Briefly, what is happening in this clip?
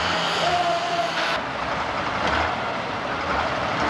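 Allis-Chalmers D-21 super stock pulling tractor's diesel engine running at low speed, a steady noisy drone.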